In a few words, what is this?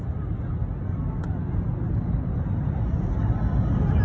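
jet aircraft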